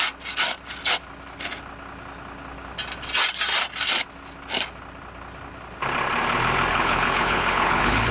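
A digging bar striking into hard dirt by a bus tyre, a string of about ten sharp chops, over a faint idling engine. About six seconds in, a converted school bus's engine comes in louder and steady as the bus moves, its pitch rising a little near the end.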